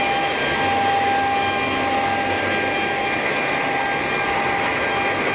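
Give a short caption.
A 1530 CNC wood router running steadily: even machine noise with a steady high whine over it.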